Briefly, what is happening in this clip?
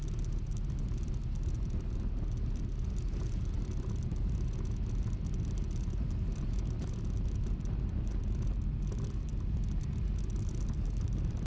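Honda ADV160 scooter's single-cylinder engine running steadily on the move, under a heavy low rumble.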